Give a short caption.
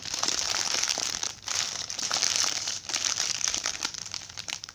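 Clear plastic packaging bag crinkling in repeated swells as a foam squishy toy is squeezed inside it.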